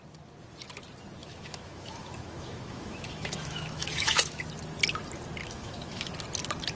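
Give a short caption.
Muddy water sloshing in a plastic gold pan and pouring off its rim into a tub of water as a crushed-rock sample is panned for gold.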